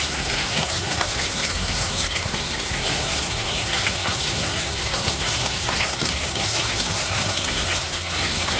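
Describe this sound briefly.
Batter-coated shrimp frying in a skillet of hot oil: a steady, dense crackling sizzle.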